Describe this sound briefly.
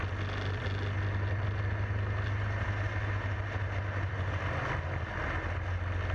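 Motorcycle engine running at steady highway cruising speed: a constant low drone under a rush of wind over the microphone.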